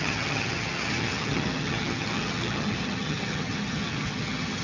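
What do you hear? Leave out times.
Motorcycle on the move, engine running under heavy wind rush over the microphone.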